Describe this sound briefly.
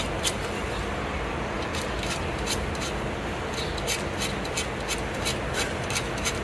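A small hand-held blade scraping lettering into the black painted shaft of a javelin: runs of quick, fine scratching strokes with short pauses between them.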